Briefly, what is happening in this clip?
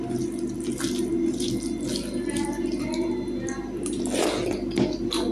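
Rice being mashed and mixed by hand into a thin chicken gravy in a steel plate: soft wet squishing with many light clicks, a couple of them sharper, over a steady low hum.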